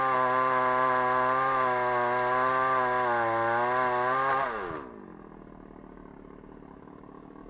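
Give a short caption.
Patriot GS142 41 cc two-stroke chainsaw running steadily at high revs.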